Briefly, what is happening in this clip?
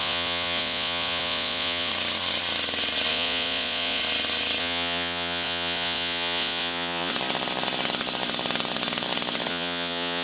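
Small two-stroke engine running steadily at a near-constant speed.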